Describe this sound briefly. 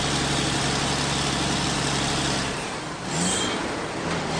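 Large truck's diesel engine running steadily while driving.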